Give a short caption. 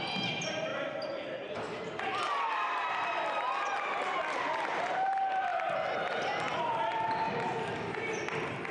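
Basketballs bouncing on a hardwood gym floor during a youth basketball game, mixed with frequent shouts from players and spectators, all with the echo of a large gymnasium.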